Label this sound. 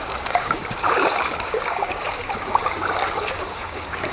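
stream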